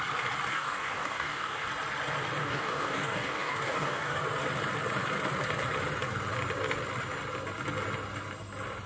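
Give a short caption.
A few light clicks as the dosing cup is set in place.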